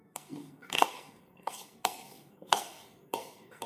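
A metal spoon knocking and scraping against bowls as grated cheese is scooped from a plastic bowl into a glass mixing bowl: about seven sharp knocks, roughly two a second.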